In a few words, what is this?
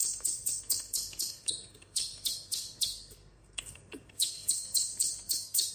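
monkey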